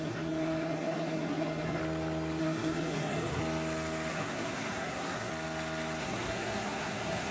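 Tohatsu 5 hp outboard motor running steadily under way, driving an inflatable boat, with the rush of water and wind.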